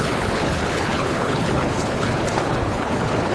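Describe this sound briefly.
Ocean surf washing onto the beach.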